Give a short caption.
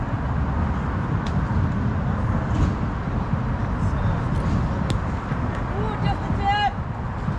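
Outdoor ballfield noise with a steady low rumble and scattered voices.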